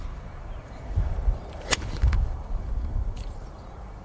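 Golf iron striking a ball: one sharp crack about two seconds in. Wind buffets the microphone with a low rumble throughout.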